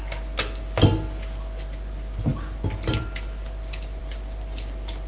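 Kitchenware being handled: scattered light clinks and knocks of dishes and utensils, the loudest about a second in, over a faint steady hum.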